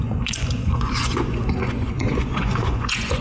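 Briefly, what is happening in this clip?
Close-miked chewing of chewy pressed meat (pyeonyuk): irregular wet smacking and sharp crunchy clicks from the mouth, continuing steadily.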